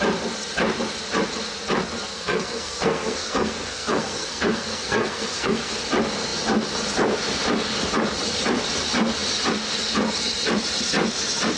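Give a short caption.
BR Standard Class 9F 2-10-0 steam locomotive 92203 'Black Prince' working past under steam, its exhaust chuffing in a fast, even rhythm over a steady hiss of steam.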